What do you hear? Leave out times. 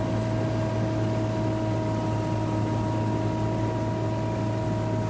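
Allis-Chalmers 760 XTB cotton stripper running steadily as it strips cotton: a low engine drone with a steady whine from the machinery over it.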